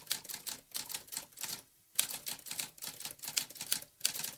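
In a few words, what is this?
typewriter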